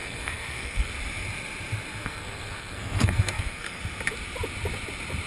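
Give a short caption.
Steady rush of whitewater with wind rumbling on the microphone. Scattered knocks and scrapes come from a plastic kayak being hauled by rope over rock and grass.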